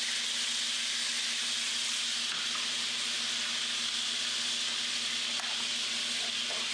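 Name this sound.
frying chicken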